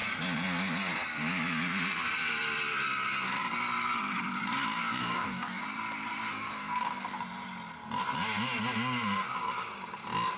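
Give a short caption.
Dirt bike engine revving, its pitch rising and falling with the throttle.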